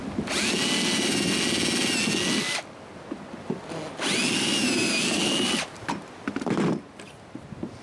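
Cordless drill running in two bursts of about two seconds each, its motor whine rising as it spins up and then holding steady, while drilling into the end of a plastic feeder trough. A few faint clicks follow near the end.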